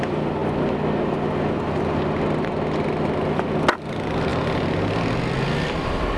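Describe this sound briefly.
A vehicle engine running steadily.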